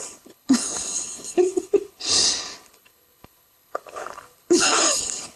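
Newborn baby grunting and straining to pass a bowel movement: short grunts and breathy huffs, with a longer strained cry about four and a half seconds in.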